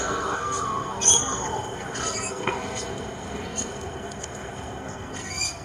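Several short, harsh squawking calls from red wattlebirds and rainbow lorikeets squabbling in a flowering tree, spaced a second or more apart.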